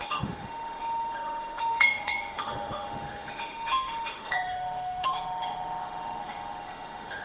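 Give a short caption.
Wind chime ringing faintly and irregularly: its tubes are struck again and again at uneven moments, and their clear notes overlap and ring on.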